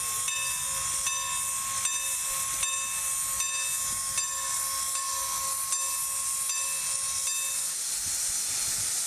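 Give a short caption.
Norfolk & Western No. 475, a 4-8-0 steam locomotive, hissing steam steadily.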